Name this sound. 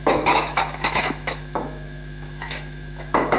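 dishes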